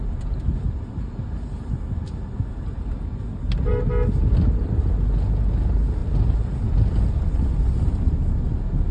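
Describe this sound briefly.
Engine and road noise inside a moving car's cabin.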